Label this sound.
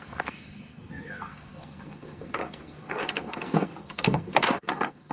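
fishing net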